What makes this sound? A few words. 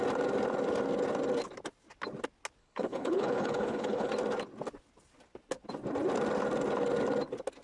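sewing machine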